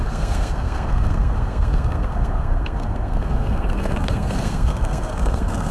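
Steady low rumbling outdoor noise with a few faint ticks, one of them near the end.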